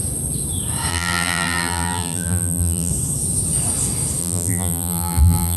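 Steady high-pitched buzz of insects in the surrounding forest, with a single low thump about five seconds in.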